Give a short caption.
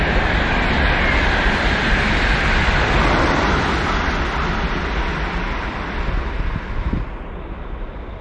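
A train passing.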